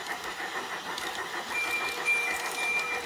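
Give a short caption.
A Piko G-scale class 80 model steam locomotive running with its sound running: a steady chuffing steam hiss.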